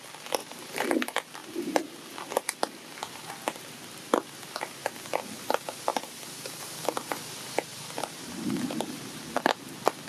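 Irregular sharp clicks and crackles, scattered throughout, with a few brief soft rustling sounds.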